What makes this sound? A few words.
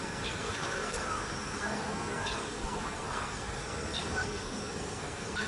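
duckling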